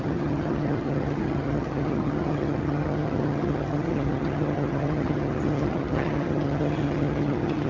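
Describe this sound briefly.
Long deep-level metro escalator running: a steady, even mechanical rumble from the moving steps and drive, heard from on the steps.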